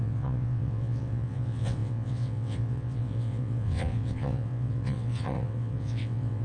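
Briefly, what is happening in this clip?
A chef knife cutting the thigh and leg off a roasted duck on a wooden board.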